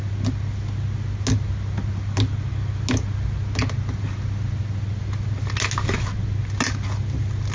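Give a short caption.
Thick white cream cheese slime being pressed, folded and poked by hand on a tabletop: irregular sticky clicks and small pops.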